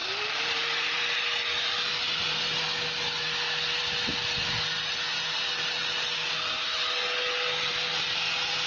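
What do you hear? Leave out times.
Stramm 500-watt angle grinder with a 115 mm disc switched on and running free with no load.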